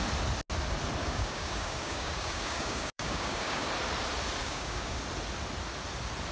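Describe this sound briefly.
Small sea waves breaking and washing up a sandy shore.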